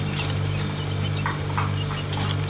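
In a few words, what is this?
chicks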